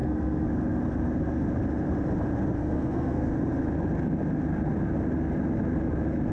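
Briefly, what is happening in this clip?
Yamaha MT-07's 689 cc parallel-twin engine running steadily under way, heard from the bike itself.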